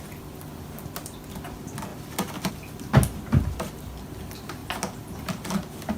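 Scattered soft clicks and scratches of cats' claws and paws on a carpeted cat tower with sisal-wrapped posts as a black cat climbs, with a couple of dull thumps about three seconds in.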